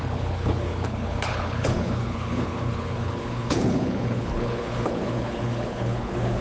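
Long-handled shovel knocking and scraping against the stainless-steel manway of a mash tun as spent grain is pulled out, in several separate strokes. A steady low machine hum runs underneath.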